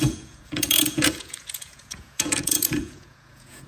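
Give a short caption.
Hand ratchet with a 17 mm socket clicking in about five short bursts as it is swung back and forth, tightening the bolt of a bush removal tool that presses an old bushing out of a suspension wishbone.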